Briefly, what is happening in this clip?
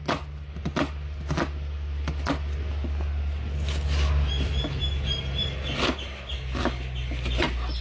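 Knife chopping an onion finely on a cutting board.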